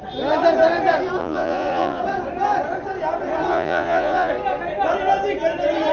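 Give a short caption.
Many voices talking over one another in a continuous hubbub, with the echo of a large hall.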